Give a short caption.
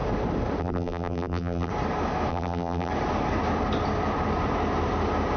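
Diesel locomotive of the EMD R150 class running steadily close by, a constant low drone, with rail cars moving slowly past.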